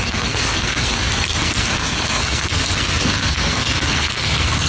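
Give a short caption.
Steady rain falling, an even hiss with occasional sharper ticks of single drops landing.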